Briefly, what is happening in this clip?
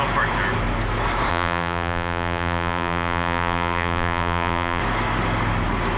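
Semi-truck's diesel engine running at low speed, heard from inside the cab as the truck creeps forward.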